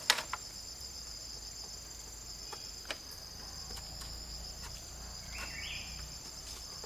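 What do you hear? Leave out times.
A steady, high-pitched chorus of insects.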